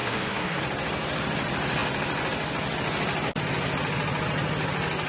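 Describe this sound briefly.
Diesel engine of a combined round baler and bale wrapper running steadily under the clatter of the machine.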